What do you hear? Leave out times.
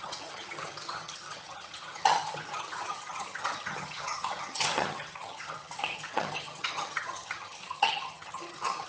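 Weimaraner puppies chewing and crunching chicken wings: an irregular run of small crunches and clicks.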